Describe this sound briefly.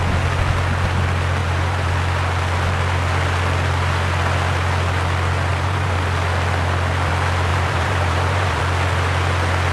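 Steady rain hiss over a constant low hum.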